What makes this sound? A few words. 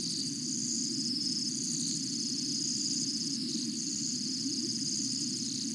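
crickets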